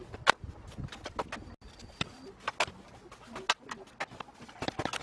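Leafy bamboo branches being bent, snapped and stripped by hand: a run of irregular sharp cracks and snaps. A bird calls briefly about two seconds in.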